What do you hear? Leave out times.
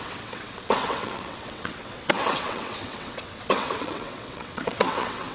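Tennis ball hit back and forth with rackets in a rally on an indoor hard court.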